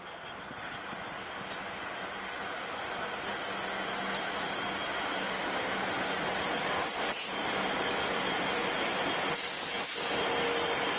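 Coal train passing: the last of the 82 class diesel locomotives goes by with a steady engine drone, then the coal hopper wagons roll past with a growing rumble of wheels on rail. A few short, sharp high-pitched wheel squeals come near the middle and again later.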